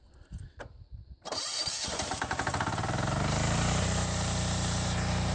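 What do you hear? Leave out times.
A few clicks and knocks of handling.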